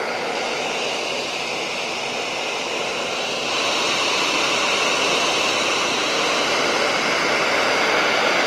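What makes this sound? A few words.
hair dryer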